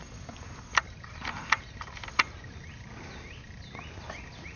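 Golden retriever puppies playing: a few sharp clicks in the first half, then a run of faint, short, high squeaks near the end.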